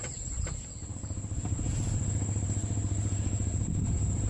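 A motor engine's low drone builds up about a second in and then runs steadily, over a steady high-pitched whine.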